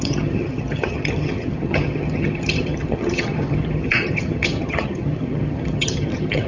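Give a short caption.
A person chewing a fried fish sandwich up close to the microphone.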